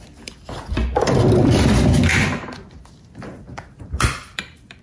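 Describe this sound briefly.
A kitchen drawer being opened and rummaged through, with things knocking and clattering inside it in several bursts.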